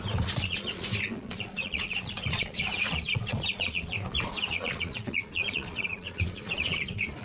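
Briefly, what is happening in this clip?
A brood of young chicks peeping steadily, many short high cheeps overlapping one another, over a steady low hum. One louder, lower call stands out late on.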